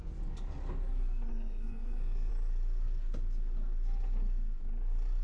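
MAN Lion's City city bus driving slowly, heard from the driver's cab: a steady low engine and drivetrain rumble, a little louder from about half a second in, with a few sharp clicks and rattles from the cabin.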